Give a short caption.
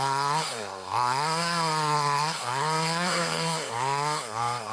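Two-stroke chainsaw ripping lengthwise through a squared pink bayur timber, its engine pitch dipping and recovering again and again as the chain loads up in the wood.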